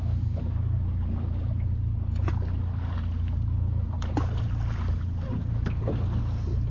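Steady low wind rumble on the microphone over water around a drifting boat. A couple of short, sharp sounds about two and four seconds in come as balls of shrimp bait are tossed into the water.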